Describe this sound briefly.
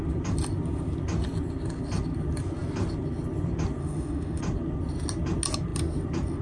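Small plastic model-kit parts clicking and ticking faintly as they are handled and pressed together.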